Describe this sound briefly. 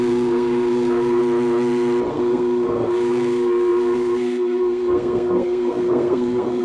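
Replica Swindon GWR Works steam hooter, 3/4 scale and driven by a traction engine's steam, sounding one long, loud, steady low note.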